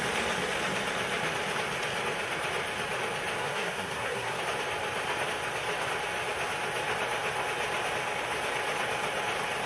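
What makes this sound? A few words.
motorcycle engine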